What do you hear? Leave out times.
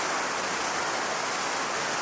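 Steady rush of running water from the channels and falls of a river rapids ride, Infinity Falls, flowing while the ride itself is shut down.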